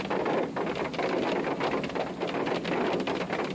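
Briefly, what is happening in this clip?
Rain falling on a car's roof and windows, heard from inside the car: a dense, irregular patter of drop impacts.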